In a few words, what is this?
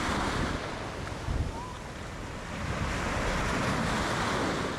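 waves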